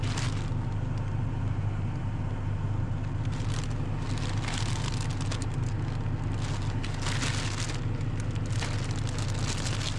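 Black plastic garbage bag rustling and crinkling in irregular bursts as it is handled around a catch of fish, over a steady low hum.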